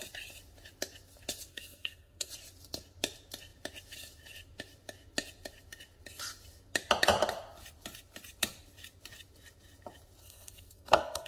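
A fork mashing butter into brown sugar and flour in a mixing bowl: quick, irregular taps and scrapes against the bowl, with two louder strokes about halfway through and again near the end.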